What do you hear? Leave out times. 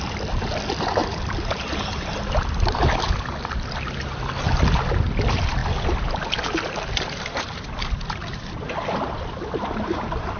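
Estuary water lapping and trickling at the shore, with low rumbling gusts of wind on the microphone now and then.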